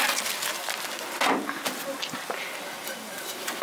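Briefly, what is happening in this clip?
Stack of paper-thin, dry Tiri flatbread rustling and crackling as hands handle it on a metal tray, in a series of short crinkles.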